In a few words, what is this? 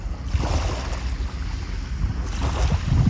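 waves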